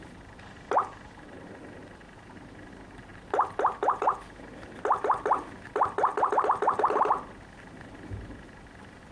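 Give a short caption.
Samsung Galaxy S4 touch-feedback sounds as the screen is tapped: short, pitched plopping blips.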